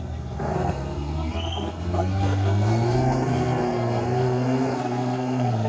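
Off-road 4x4's engine revving hard under load in mud, its pitch climbing about two seconds in and holding high.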